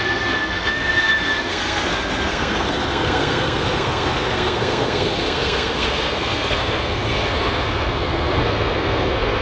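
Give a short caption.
Airplane engines running loud and steady on a landing approach.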